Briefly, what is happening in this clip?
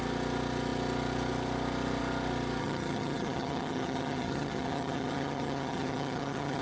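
Firman 1050 portable generator's small 80 cc gasoline engine running at a steady speed, with no change in pitch or level.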